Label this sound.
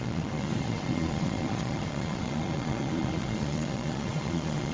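jet engine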